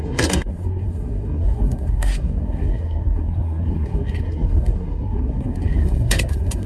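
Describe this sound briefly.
Steady low road and engine rumble inside a moving car's cabin.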